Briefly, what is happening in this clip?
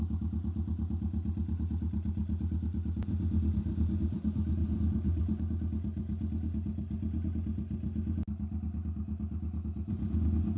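Kawasaki Vulcan S 650's parallel-twin engine idling steadily through a catalytic-converter-delete Orion aftermarket exhaust, a loud, even low exhaust note.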